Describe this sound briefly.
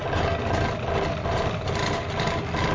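Covington 6-inch combination lapidary cabbing machine running.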